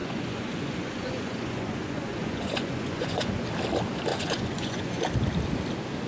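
A small child's sandalled footsteps splashing through shallow water, a run of sharp little splashes and taps in the middle, over a steady hiss.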